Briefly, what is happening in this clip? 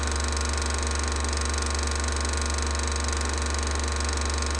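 Film projector running steadily: a constant mechanical whir with a low hum, from the playback of a silent 16mm home movie.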